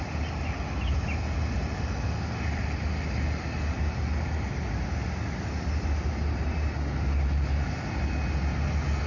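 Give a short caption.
Steady low rumble.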